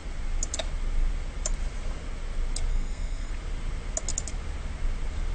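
Computer mouse buttons clicking: scattered single clicks, then a quick run of three about four seconds in, over a low steady hum.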